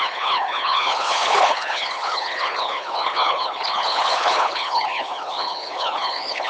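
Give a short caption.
A flock of birds calling continuously in many short overlapping chirps and honks.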